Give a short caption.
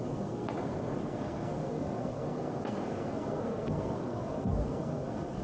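Badminton rackets striking a shuttlecock in a rally.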